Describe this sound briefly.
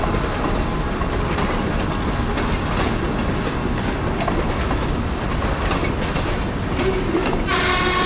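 Freight train of covered hoppers and tank cars rolling past close by: a steady rumble and clatter of wheels on rail, with a faint high squeal coming and going.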